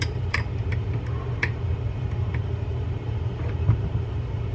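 Metal parts and tools clicking against each other as the handle nut and star drag are fitted to a large Penn Senator 12/0 trolling reel: a few sharp clicks, mostly in the first two seconds. A steady low hum runs underneath.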